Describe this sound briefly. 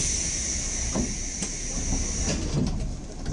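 A 185-series electric train standing at a platform lets out a hiss of compressed air.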